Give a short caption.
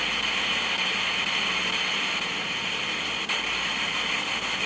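Tecsun PL-310ET portable radio's speaker giving a steady FM static hiss while it steps through stored FM presets without locking onto a clear station.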